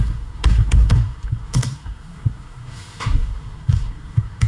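Typing on a computer keyboard: irregular keystrokes, a quick run of them about a second in, then a few scattered ones.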